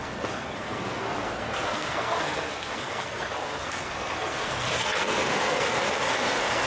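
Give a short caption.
Storm-driven surf washing over a flooded beach, with wind on the microphone.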